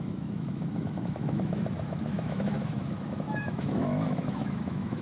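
Trials motorcycle engine running at low revs with an even beat, then given a burst of throttle about four seconds in as the bike is ridden up a rocky section.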